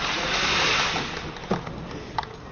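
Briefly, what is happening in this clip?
Hand screwdriver backing screws out of a plastic RC truck body: two stretches of scraping, rubbing noise, with small clicks and taps of plastic parts between them.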